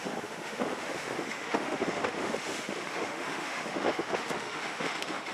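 Water splashing irregularly against a sailboat's hull under way, with wind rushing over the microphone.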